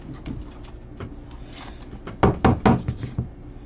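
Trading cards being handled over a table mat: faint rustling and light clicks, then three quick, sharp taps about two and a half seconds in.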